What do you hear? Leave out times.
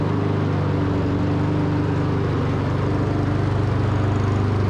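Honda Select Drive gas lawn mower's four-stroke engine running just after being pull-started.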